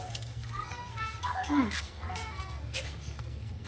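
A high-pitched voice in short calls between about one and two seconds in, with one sliding down in pitch, over a steady low hum.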